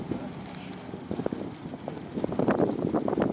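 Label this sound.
car engine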